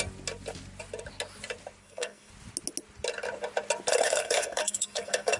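Sharp metal clicks and clinks as steel legs are fitted into a folding steel camp wood stove, with a cluster of quick clicks about halfway through and more clinks near the end.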